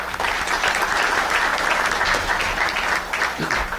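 Audience applauding, a dense run of many hands clapping that thins out and dies away near the end.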